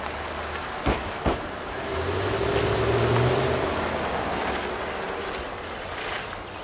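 Chevrolet Suburban SUV's engine running as it pulls away and drives off, the engine note rising about two to three seconds in. Two sharp thumps sound about a second in.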